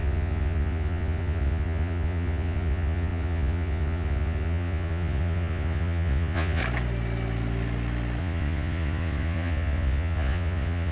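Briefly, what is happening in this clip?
Takeuchi TB216 mini excavator's diesel engine running steadily as the machine works.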